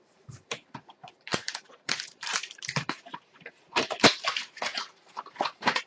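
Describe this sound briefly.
Irregular crackling and scraping of cardboard and foil as a trading card hobby box is opened by hand and a foil-wrapped card pack is taken out and set down.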